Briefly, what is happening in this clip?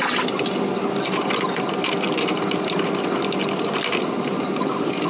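Scattered clicks and knocks of a plastic scooter body panel being handled and fitted onto the frame, over a steady low hum.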